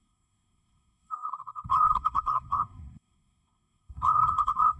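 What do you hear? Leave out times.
Zebra dove (perkutut) cooing.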